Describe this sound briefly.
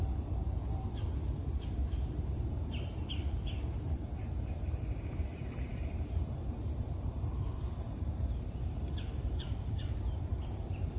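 Meadow ambience: a steady high-pitched insect trill, with scattered short bird chirps and a steady low rumble.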